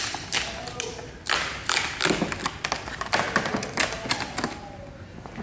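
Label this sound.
door trim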